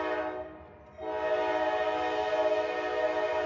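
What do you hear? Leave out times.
Norfolk Southern freight locomotive's multi-chime air horn blowing the grade-crossing signal: long, long, short, long.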